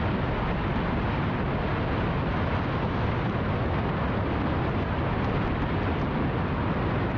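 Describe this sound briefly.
Military jet aircraft flying low overhead: a loud, steady jet-engine roar with no break.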